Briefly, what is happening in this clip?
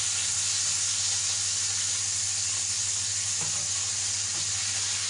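Burger patties frying in a pan, sizzling steadily over a low steady hum.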